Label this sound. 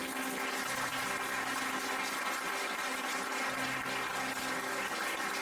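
applause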